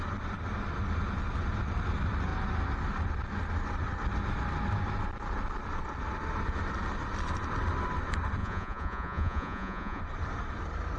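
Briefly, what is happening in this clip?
Go-kart engine heard from onboard the kart, running loudly with its pitch rising as it accelerates and falling back into the corners, over a heavy low rumble.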